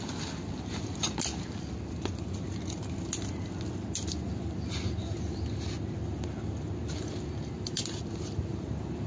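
Dry twigs and sticks snapping and clicking as they are broken and handled by hand, in scattered single sharp clicks. The loudest comes about one and a half seconds in and another near the end.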